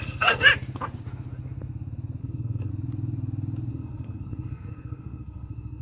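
Small terrier puppy growling steadily in a low, rasping rumble while guarding a piece of meat from lion cubs, with a few short, sharp barks about half a second in; the growl stops abruptly near the end.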